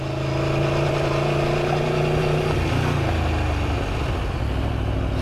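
Motorcycle engine running under an even rush of wind noise. Its pitch sinks from about halfway through as the bike slows at the top of the climb.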